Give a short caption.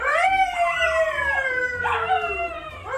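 A yellow Labrador and a brown poodle howling along with a man who howls at them.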